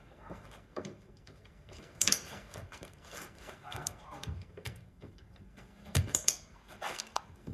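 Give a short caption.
Scattered sharp taps and knocks of a black Orpington hen's claws and beak on a wooden board ramp and a sheet-covered table.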